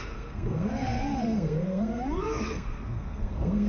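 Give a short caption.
FPV freestyle quadcopter's T-Motor Velox 2207 brushless motors and propellers whining, the pitch rising and falling with the throttle.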